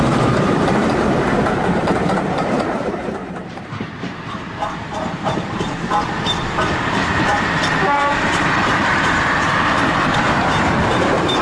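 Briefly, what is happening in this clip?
Model trains running on a model railway layout.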